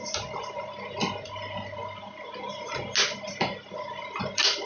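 Thin plastic protective film being peeled off and handled: a few sharp crackles and clicks, the loudest about three seconds in and another about a second and a half later, over a faint steady whine.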